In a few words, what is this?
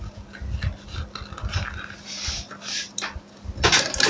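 sewing machine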